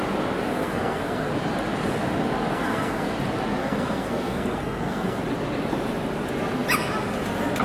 Paulus Kirche, Hamm, Germany - in front of the church walking in...
just before the concert performance of Cota Youth Choir in front of the city church, the walking in….
all tracks archived at